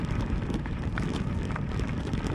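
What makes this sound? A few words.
wind noise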